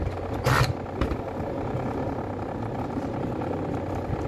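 A sharp, brief scrape about a second in, followed by a light click, from a steel screwdriver working at the base of a Makita BO5030 orbital sander during disassembly, over a steady low hum.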